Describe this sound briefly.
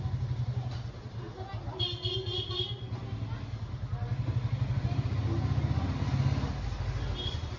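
A motorcycle engine running close by, a steady low chugging.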